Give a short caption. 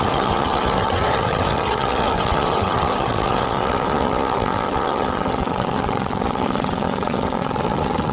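Motorcycle engine running steadily while riding, with rushing wind and road noise.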